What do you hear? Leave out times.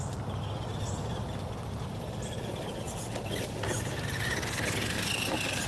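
Remo Hobby 1/10-scale RC crawler's electric motor and drivetrain whining as it drives, the pitch rising and falling with the throttle, with scattered clicks.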